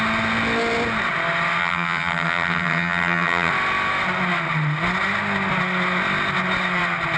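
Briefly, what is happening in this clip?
Onboard sound of an open-wheel single-seater racing car's engine at race speed, its note climbing in steps through the gears and dropping sharply several times as the driver brakes and shifts down for corners.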